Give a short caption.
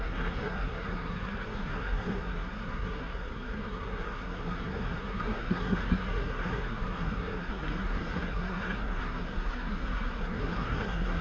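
Motorcycle being ridden at steady road speed: the engine's even hum mixed with constant wind and road noise, with no gear changes or revving.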